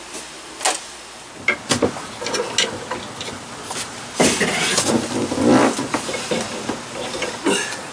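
Scattered clicks and knocks of hardware being handled while a wind vane self-steering gear is mounted on a sailboat's stern, one sharp click about half a second in and a busier run of knocks in the middle.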